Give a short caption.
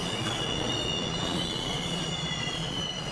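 New York City subway train rolling through an underground station with a steady heavy rumble of wheels on rail.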